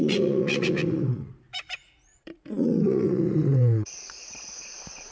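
Two loud, low, drawn-out animal calls, each falling in pitch and lasting about a second and a half, with a run of sharp clicks over the first. The second ends abruptly about four seconds in, giving way to a quieter outdoor background with a steady high buzz.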